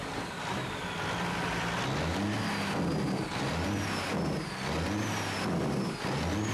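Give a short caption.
Air train horns on a custom semi truck blowing a steady multi-note chord.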